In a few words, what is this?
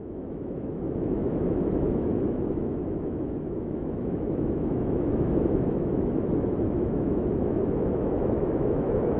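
rumble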